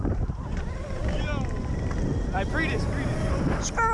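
Heavy wind rumble on the microphone of an electric dirt bike riding along a path. Short shouted calls cut through it about a second in, again near three seconds, and at the end.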